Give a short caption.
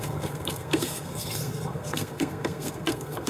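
Silicone spatula stirring and scraping a stiff, crumbly flour batter around a bowl: irregular soft scrapes with a few sharper clicks against the bowl's side, over a steady low hum.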